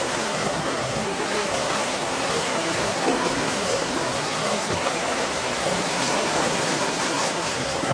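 Sea waves washing against the breakwater stones, with wind blowing across the microphone; a steady rushing noise that briefly drops out near the end.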